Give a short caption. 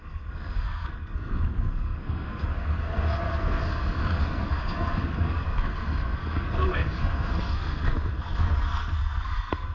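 Wind buffeting the microphone while riding a snowboard over tracked snow, with the hiss and scrape of the board sliding.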